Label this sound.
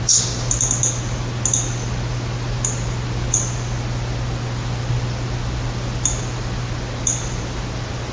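computer mouse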